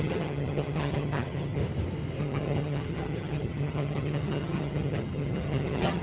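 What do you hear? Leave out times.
Freight train hopper wagons rolling past, wheels clicking and clattering over the rail joints in a steady rumble.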